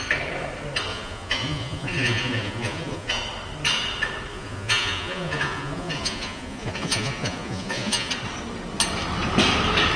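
Irregular sharp clicks and metallic clinks, about one or two a second, over faint murmuring in the background; a steady mid-pitched hum comes in near the end.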